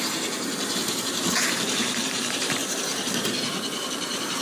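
Model single-truck Brill trolley running on its track under overhead wire, a faint steady running noise with one sharp click about one and a half seconds in.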